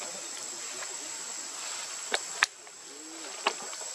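Steady high-pitched insect drone over a faint hiss, broken by a few sharp clicks and one short, low, rising-then-falling call a little after the middle.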